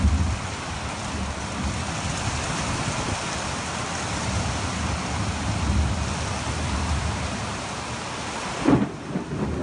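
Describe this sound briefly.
Heavy rain hissing steadily in a thunderstorm, with low rumbles of thunder.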